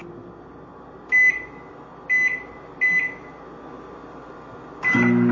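Hamilton Beach 700-watt microwave oven: its keypad beeps three times as a 40-second cook time is keyed in, then a longer beep about five seconds in as start is pressed and the oven's steady low hum begins.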